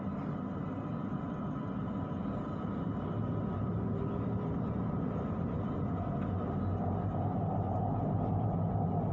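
Siemens Inspiro metro train heard from on board as it picks up speed on elevated track: a steady rumble of wheels on rail with motor hum, growing louder, with a higher tone coming in about six and a half seconds in.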